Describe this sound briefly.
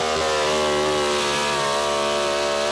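Pro Stock 4x4 pulling truck's big-block V8, on a single four-barrel carburetor, running at low revs.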